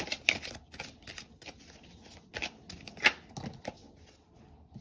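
A deck of cards being shuffled by hand: an irregular run of soft card slaps and riffles, with the sharpest snap about three seconds in, thinning out near the end.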